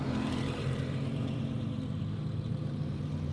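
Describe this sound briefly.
Supercar engine running at low revs.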